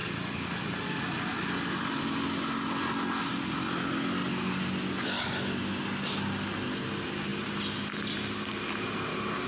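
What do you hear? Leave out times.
An engine running steadily.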